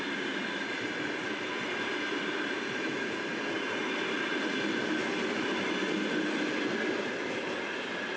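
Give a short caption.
Passenger train hauled by a ChS8 electric locomotive approaching.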